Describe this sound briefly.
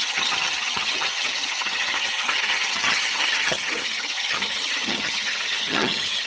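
Pieces of sea fish frying in hot oil in a pan, with a steady sizzle and a few short knocks later on.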